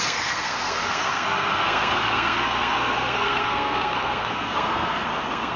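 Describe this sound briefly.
City transit buses and road traffic passing close by: diesel bus engines running with tyre and road noise.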